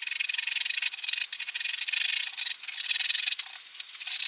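Hand sanding on the edge of a maple guitar headstock with a small piece of sandpaper held in the fingers, a run of quick rubbing strokes broken by brief pauses, taking out stain that bled through onto the bare maple.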